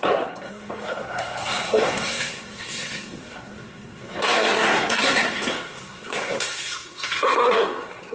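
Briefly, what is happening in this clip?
Metal cooking pots, lids and plates clattering and clanking against each other as they are washed by hand, with water splashing and pouring from a mug.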